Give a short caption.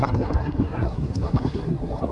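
Strong gusty wind buffeting an action camera's microphone.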